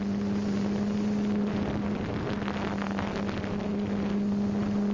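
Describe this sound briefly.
Electric motors and propellers of an RC multirotor in flight, giving a steady hum under wind rushing over the onboard camera's microphone.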